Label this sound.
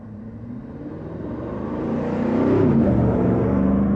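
pickup truck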